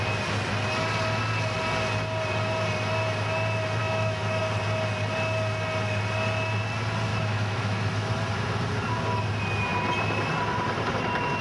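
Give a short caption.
Cat 963C tracked loader's diesel engine running steadily under load as it pushes its bucket into a pile of topsoil, with high squealing tones that waver in pitch.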